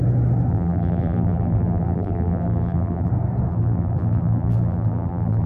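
Steady low rumble with a constant low hum inside the tunnel, with a few faint clicks.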